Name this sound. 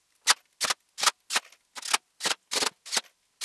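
cordless driver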